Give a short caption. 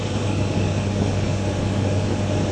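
Motorcycle engine heard from the rider's onboard camera over wind noise.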